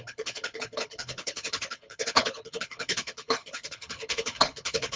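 Wire whisk beating egg yolks in a metal mixing bowl, in rapid, even scraping strokes: hand-whisking homemade mayonnaise fast so the emulsion does not split.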